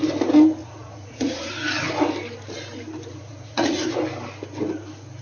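Metal spatula stirring thick meat curry in a large metal pot: four separate strokes of scraping and squelching, a second or so apart, over a steady low hum.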